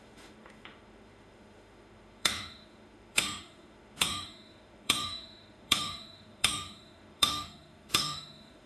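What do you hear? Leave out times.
Blacksmith's hammer striking steel on an anvil, with the anvil ringing after each blow.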